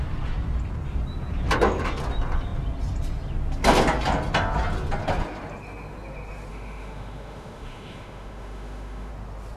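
A deep rumble with two loud bangs, the second ringing briefly. The rumble then drops to a quieter steady hum, with a brief high tone partway through.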